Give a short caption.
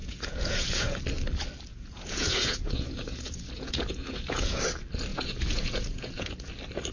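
Close-miked eating: a person biting and chewing crunchy food, with irregular crunches throughout.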